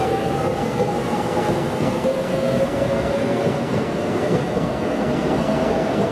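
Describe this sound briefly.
Limited express electric train pulling out of a station.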